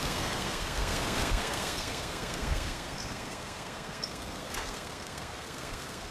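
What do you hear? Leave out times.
Wind on the microphone.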